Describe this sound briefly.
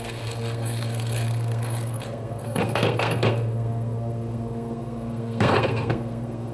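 Small metal bolts and nuts clinking, and plastic hardware bags crinkling, as they are handled: scattered sharp clicks and short clatters over a steady low hum.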